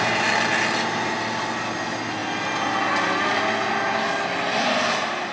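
John Deere tracked tractor's engine running steadily under load as it pulls a disc cultivator through dry soil, fading out near the end.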